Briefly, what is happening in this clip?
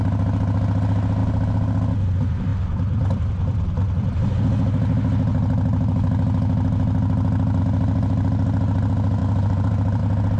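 2001 Harley-Davidson Road King's Twin Cam 88 V-twin engine running on the road with a steady note.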